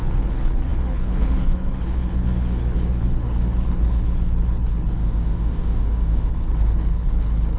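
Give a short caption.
Inside the cabin of a moving BMW E46 320d: its 2.0-litre four-cylinder common-rail diesel and the tyre and road noise make a steady low rumble.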